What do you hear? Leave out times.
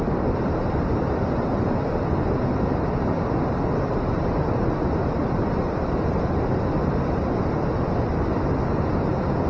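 River water pouring over a weir and churning below it: a steady roar of rushing water, even and unbroken throughout.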